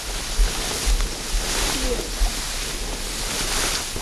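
Wind across an open wheat field, with an irregular low rumble of wind buffeting the microphone under a steady hiss.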